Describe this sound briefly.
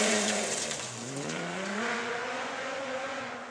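Rally car engines driven hard on a loose gravel stage, revs climbing and dropping through gear changes, with gravel spraying from the tyres.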